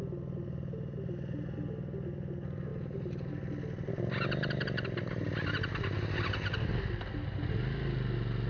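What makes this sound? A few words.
motorcycle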